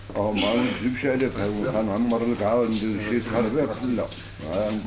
An old man who can write asks for help.
Saint-Gilles, Belgium, 14 December 2011